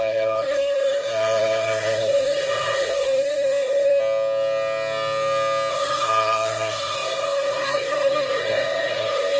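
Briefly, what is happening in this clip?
Federal Signal Thunderbolt 1000T tornado siren wailing at a steady pitch, held at full speed, with its blower running. The sound swells and fades slowly as the rotating horn sweeps toward and away.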